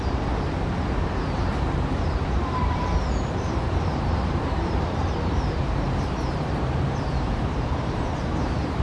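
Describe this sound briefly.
Steady low rumble and hiss of railway-station platform ambience.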